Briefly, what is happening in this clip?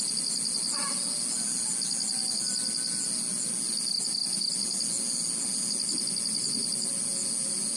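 A steady, high-pitched, pulsing insect chorus.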